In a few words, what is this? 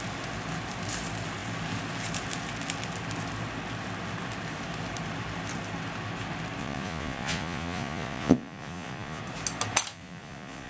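frying egg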